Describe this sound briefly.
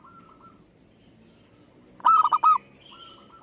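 Zebra dove (perkutut) cooing.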